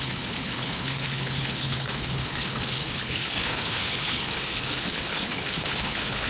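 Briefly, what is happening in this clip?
Crab pieces frying in hot oil in a wok, a steady crackling sizzle.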